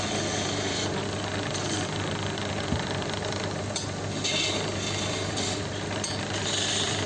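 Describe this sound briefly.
Power-driven wood lathe running with a steady hum while a hand-held turning chisel cuts a spinning wooden spindle, the cuts coming as spells of hissing and scraping.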